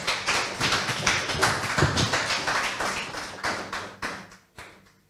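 Small audience applauding with steady hand claps, thinning out and dying away about four and a half seconds in with a couple of last single claps.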